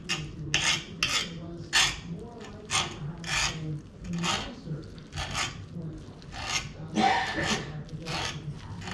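Metal utensil scraping and raking across a wooden cutting board as slow-cooked beef tongue is shredded: short rasping strokes, roughly two a second and unevenly spaced.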